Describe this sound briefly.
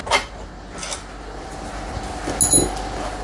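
Metal hardware being handled.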